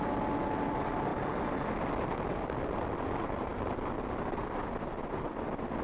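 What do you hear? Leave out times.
Suzuki GSX-R750 inline-four engine pulling at freeway speed under heavy wind and road rush.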